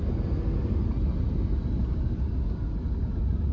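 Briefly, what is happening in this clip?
The 5.2-litre V12 of a 1989 Lamborghini Countach 25th Anniversary, heard from inside the cabin while driving. Over a constant low rumble.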